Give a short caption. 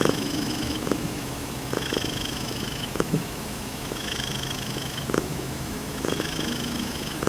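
Maine Coon cat purring faintly and steadily while being stroked.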